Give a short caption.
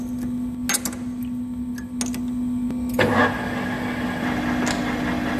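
Metal lathe running with a steady hum, with a few clicks and knocks as a boring bar is fitted in the tool post.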